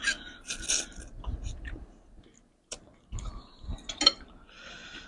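Eating sounds: slurping of yellow noodles from a bowl of mee bakso soup, with chewing and a few sharp clinks of a spoon and fork against the bowl.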